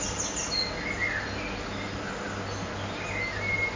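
Birds chirping outside through an open window: a quick trill of high notes in the first second, then scattered short chirps, over a steady low hum and background noise.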